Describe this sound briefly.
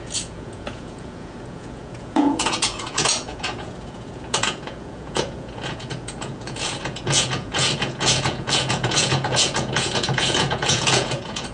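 Ratchet socket wrench clicking in quick runs as an axle nut on a generator wheel is tightened, with occasional metal knocks.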